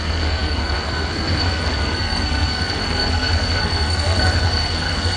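Freight train rolling slowly past: a type J boxcar followed by the Renfe class 333 diesel locomotive. A steady low diesel drone runs under a continuous high-pitched wheel squeal, growing slightly louder toward the end as the locomotive draws near.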